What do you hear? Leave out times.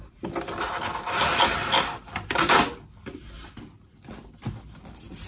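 Order packing by hand: a cardboard mailer box folded and handled with scraping, rustling and small knocks.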